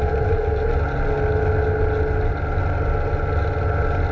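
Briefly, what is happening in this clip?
BMW K1600 GTL inline-six engine running at road speed.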